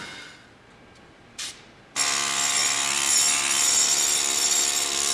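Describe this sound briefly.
Arc welding on a steel part for a Pelton turbine's needle servomotor.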